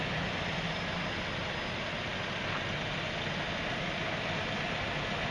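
Heavy diesel engine idling steadily, cutting off suddenly near the end.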